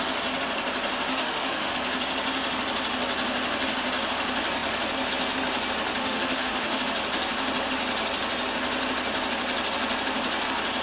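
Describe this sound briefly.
Milling machine cutting a pocket in a metal block with a 30 mm end mill: the spindle's steady tones under a dense, continuous cutting noise.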